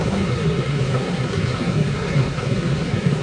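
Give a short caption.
Steady low machine hum, with a few faint clicks of a wooden spoon against the pan as spaghetti is tossed.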